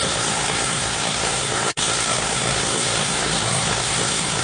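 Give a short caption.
Makita low-range half-inch cordless impact wrench hammering continuously under load as it drives a half-inch by 10-inch bolt into a log round.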